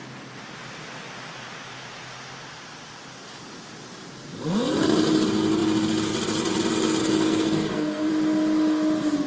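Surf breaking on a shingle beach with wind on the microphone. About four and a half seconds in, an engine revs sharply up and holds a loud, steady high pitch as the lifeboat is launched into the surf.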